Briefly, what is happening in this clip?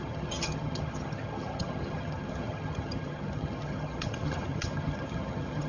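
Wood fire crackling in a small metal fire pit, with about five sharp pops.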